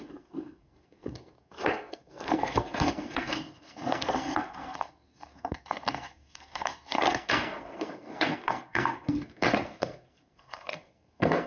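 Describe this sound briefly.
Handling noise from a small TFT-LCD car monitor and its cable being picked up and turned over in the hands on a wooden tabletop: irregular rustles and scrapes broken by sharp knocks, with short pauses between.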